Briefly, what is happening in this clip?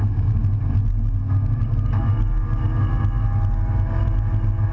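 Race car engine heard from inside the open, stripped cockpit under hard track driving. It repeatedly climbs in pitch under acceleration and drops back at each gear change or lift for a corner, over a heavy low rumble.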